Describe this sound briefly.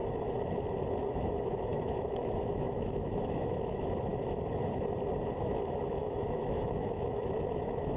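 Steady wind rumble on the microphone of a handlebar-mounted camera on a road bike descending at speed, mixed with tyre noise on the tarmac.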